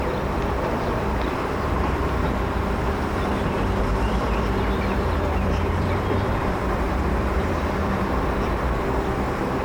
Żołnierska, Olsztyn, Poland - Obserwatorium - Północ
Recorded during audio art workshops "Ucho Miasto" ("Ear City"):